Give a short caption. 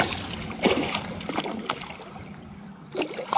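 A small hooked northern pike thrashing and splashing at the water's surface as it is brought to the bank, in several short bursts.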